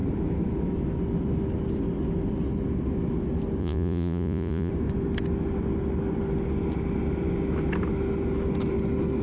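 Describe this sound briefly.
Steady low machinery drone with one constant humming tone and no change in pitch, with a few faint clicks.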